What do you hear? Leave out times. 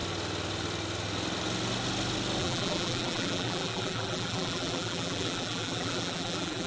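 Small petrol engine of a narrow long-tail-style boat running steadily under way, pushing the boat through the water.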